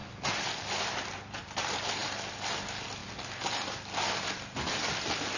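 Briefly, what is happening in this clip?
Plastic grocery bags crinkling and rustling as groceries are handled and unpacked.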